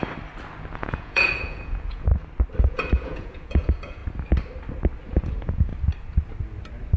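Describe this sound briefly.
Metal spoons and forks clinking and scraping against ceramic plates at a meal: many small knocks.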